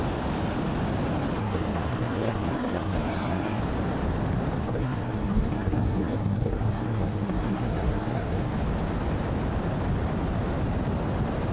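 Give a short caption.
Tsunami floodwater rushing past in a fast, churning current: a loud, steady rushing noise.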